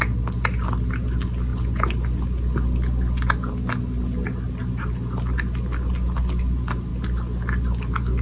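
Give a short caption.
A cat chewing and eating food from a wooden dish.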